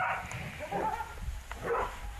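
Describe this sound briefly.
A dog making short, high whines and yips, about eight calls with gaps between them.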